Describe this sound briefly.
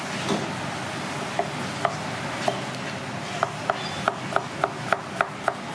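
Cleaver chopping garlic on a thick wooden chopping block.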